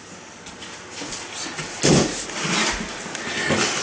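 A single sharp knock about halfway through, with faint handling noises before and after it.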